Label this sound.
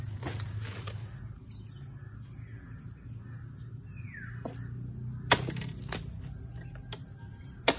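rooster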